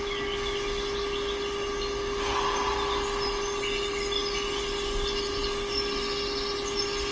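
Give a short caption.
A steady hum throughout, with scattered short high chirps over it and a few soft knocks.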